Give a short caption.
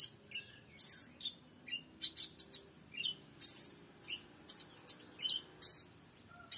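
Male kolibri ninja (Van Hasselt's sunbird) singing without pause in a fast run of short, high chirps and trills, with mimicked phrases of other songbirds worked in.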